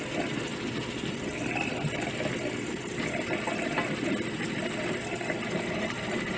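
Kitchen tap running steadily into a stainless steel sink, with hands rubbing and scrubbing wet, soapy dreadlocks.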